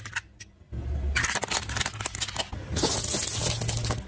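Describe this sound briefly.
A car tyre rolls slowly over objects and crushes them, giving dense runs of rapid crackling and popping.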